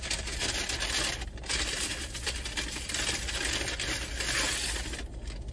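Paper fast-food bag and food wrapper rustling and crinkling continuously as the bag is rummaged through, with a low steady hum underneath.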